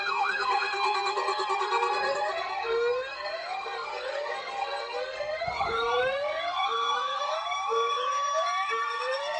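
Several NOAA weather radios sounding their alert alarms together for a Required Weekly Test. Their siren-like tones overlap in rising, falling and warbling sweeps that repeat several times a second, and a steady high tone joins them about five and a half seconds in.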